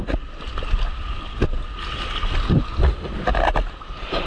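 Shallow sea water splashing and sloshing at close range, with wind buffeting the microphone and irregular knocks and splashes throughout.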